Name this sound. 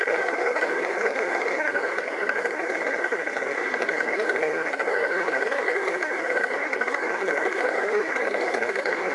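paramotor engine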